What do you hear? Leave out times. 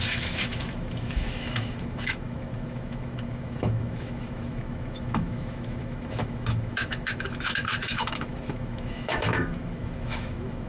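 Baseball card packs being torn open, with foil wrappers crinkling and cards clicking and tapping as they are handled and set down.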